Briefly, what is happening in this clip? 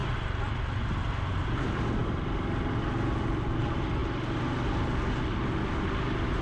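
Honda Super Cub C125's air-cooled single-cylinder 125 cc engine and exhaust running steadily on the move, its note shifting a few times with the throttle.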